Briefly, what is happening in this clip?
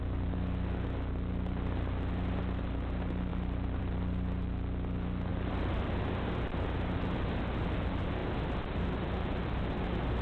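Electric motor and propeller of an FPV aircraft running at steady cruise throttle, a constant drone mixed with wind rush on the onboard microphone.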